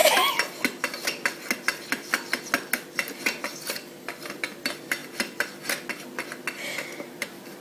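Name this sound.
clock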